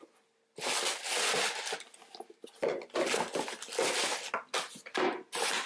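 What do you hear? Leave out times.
Packing paper crinkling and rustling in irregular bursts as it is handled and stuffed into sneakers.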